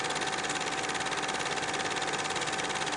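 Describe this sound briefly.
Super 8 film projector running steadily, with a constant hum.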